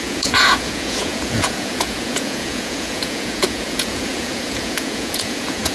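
Eating sounds from chewing and gnawing cooked chicken feet: scattered short, sharp smacks and crunches, the loudest about half a second in, over a faint steady background.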